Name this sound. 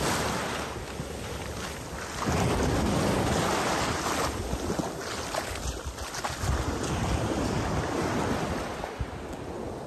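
ocean waves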